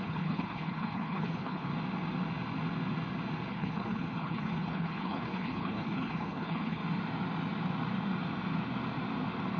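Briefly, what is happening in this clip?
Gas brazing torch burning steadily, a continuous rushing noise, while its flame heats and brazes a copper pipe joint at a refrigerator compressor.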